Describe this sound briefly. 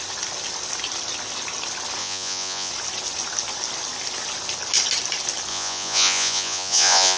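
Chicken gravy simmering and bubbling in a steel pot, a steady soft hiss.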